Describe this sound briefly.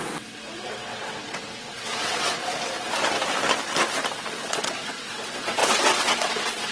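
Butter and oil sizzling and crackling in a stainless steel pot on medium heat.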